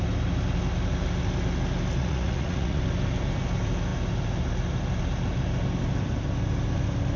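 Heavy truck's diesel engine idling steadily, with a constant low hum.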